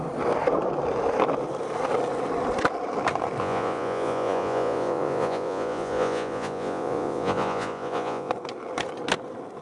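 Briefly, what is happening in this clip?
Skateboard wheels rolling over concrete with a steady rumble, broken by sharp clacks of the board popping and landing and by the board scraping along a concrete ledge.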